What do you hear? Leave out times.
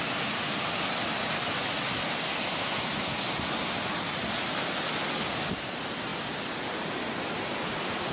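Big ocean waves breaking and washing up a sandy beach.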